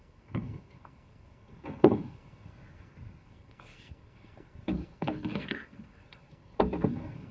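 Irregular knocks and rustling from a landing net being handled, its wooden pole knocking against the wooden jetty boards and its mesh brushing close by, with the loudest knock about two seconds in.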